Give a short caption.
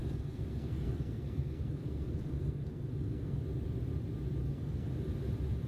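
Steady low rumble of cabin noise inside an Embraer 190 airliner on its descent, from its CF34 turbofan engines and the airflow over the fuselage, with a thin steady high tone above it.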